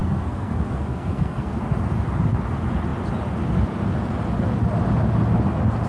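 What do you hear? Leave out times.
Outdoor roadside ambience: a steady low rumble of wind on the microphone and passing street traffic.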